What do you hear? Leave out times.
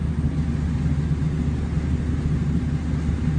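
Steady low rumble that neither rises nor falls, with its weight at the bottom of the range.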